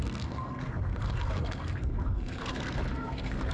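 Shallow seawater lapping and sloshing close to the microphone, with small splashes and trickles over a constant low rumble.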